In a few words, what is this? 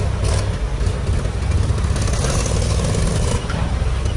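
tractor engine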